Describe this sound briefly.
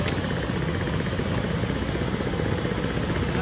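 Steady outdoor background rumble with no distinct event, heaviest in the low end.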